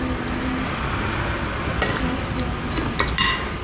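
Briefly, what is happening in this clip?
Kottu roti frying on a hot flat griddle with a steady sizzle, and three sharp, ringing clinks of metal kottu blades striking the griddle.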